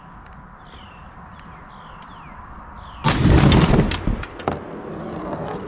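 A single shot from a Remington 870 pump shotgun firing a 3-inch Winchester Long Beard XR turkey load, a sharp blast about two and a half seconds in that rolls away over about a second.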